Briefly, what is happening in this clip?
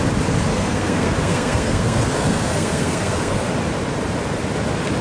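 Ocean surf breaking and washing around shoreline rocks: a continuous rush of whitewater that swells and eases as waves come in, with wind buffeting the microphone in low gusts.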